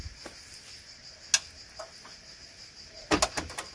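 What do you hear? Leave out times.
Scattered sharp clicks and light knocks of a screwdriver and hands working on the plastic and metal parts at the front of a car, against a steady high insect chirring.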